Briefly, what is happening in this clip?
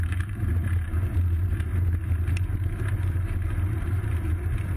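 Wind buffeting the microphone of a seat-post-mounted GoPro Hero 2 on a moving road bicycle, a loud, steady, deep rumble, mixed with tyre and road noise and small rattling clicks from the mount.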